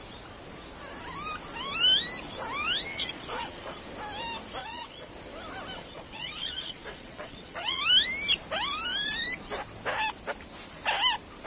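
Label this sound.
guinea pig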